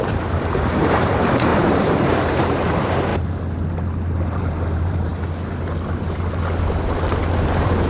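Sea surf washing and splashing against the rocks of a stone jetty, swelling twice, loudest about a second in, with wind rumbling on the microphone.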